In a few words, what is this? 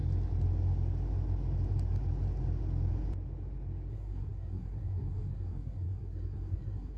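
rumble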